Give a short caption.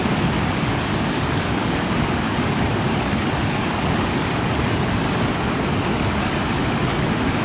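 Grand Falls of the Little Colorado River, water pouring over a wide series of stepped rock ledges: a steady, loud rush of falling water that does not change.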